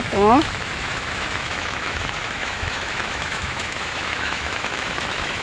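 Steady rain falling on an open umbrella overhead and a wet road, an even hiss that holds throughout. A short rising voice sounds in the first second.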